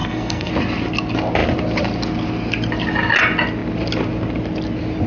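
Close-up eating sounds from a hand-eaten meal: fingers picking at fried fish and scooping burong isda (fermented rice), with small clicks and clinks of plates and a bowl. One louder clink comes about three seconds in.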